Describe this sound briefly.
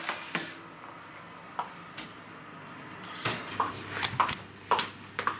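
Metal baking trays clattering and knocking on a table.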